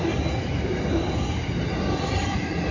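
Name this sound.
freight train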